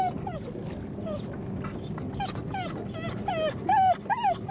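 A dog whining and yipping in a fast run of short, high, rising-and-falling calls, louder near the end. It is worked up over a large animal in the water beside the boat.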